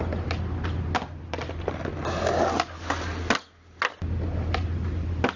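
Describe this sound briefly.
Skateboard wheels rolling on smooth concrete in three runs, each broken off by sharp clacks of the board popping and hitting the ground. These are missed heelflip late shuvit attempts: the board flips away from the skater's feet and clatters down on its own.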